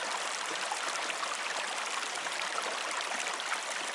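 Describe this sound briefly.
Gentle creek flowing: a steady, even rush of water with fine trickling and splashing.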